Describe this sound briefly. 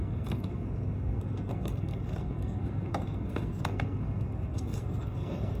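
Small clicks and scratches of fingers handling an Arduino CNC shield's plastic pin headers and plugging in a stepper motor's cable connector, over a steady low hum.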